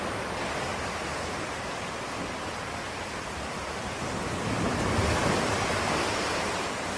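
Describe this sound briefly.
Ocean surf.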